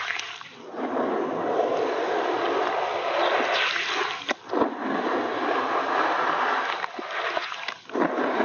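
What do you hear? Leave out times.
Hands stirring and squeezing wet cement and sand in a tub of water.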